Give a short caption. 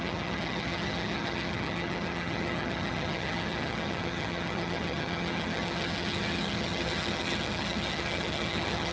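Union Pacific diesel locomotives running as they lead a train in, a steady engine drone that grows gradually louder as they draw closer.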